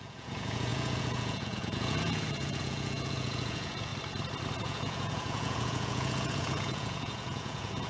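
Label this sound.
motorcycle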